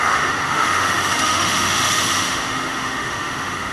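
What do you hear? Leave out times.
Motorcycle engine running under way with a steady rush of wind noise.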